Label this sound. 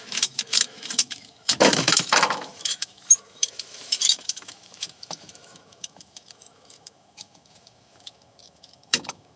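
pipe cutter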